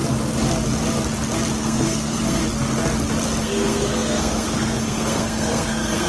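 Bicycle tyres spinning on Tacx rollers as the rider pedals, a steady whirring drone with a constant low hum.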